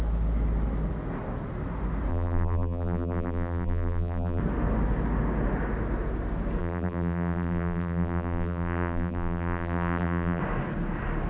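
An engine running steadily, a continuous low rumble with a hum that wavers slightly in level.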